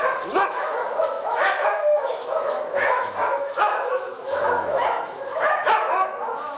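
Many shelter dogs in kennels barking and yipping at once, a continuous din of overlapping calls.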